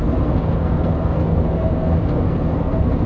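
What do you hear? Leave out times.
Cab noise of a coach bus at highway speed: a steady, loud rumble of engine and tyres on the road, with a constant whine running through it.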